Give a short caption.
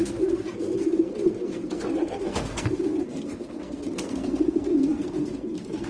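Many domestic racing pigeons cooing at once, a constant overlapping murmur, with now and then a brief flap of wings. It is the courting cooing of a loft during the pairing season, sounding close and boxed-in inside the small wooden loft.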